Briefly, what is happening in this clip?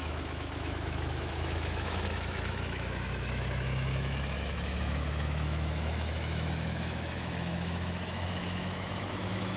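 Heavy diesel truck engines pulling away, the engine note climbing in steps as one tractor accelerates past.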